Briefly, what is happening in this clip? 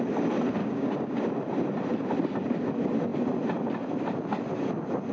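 Diesel-hauled passenger train running, heard from a carriage window.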